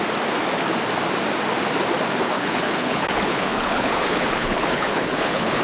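Steady rushing of a shallow, fast-running river.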